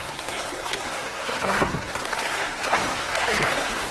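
Sea water splashing and sloshing around a man in the water as he hauls himself against a log raft, with a couple of short strained gasps.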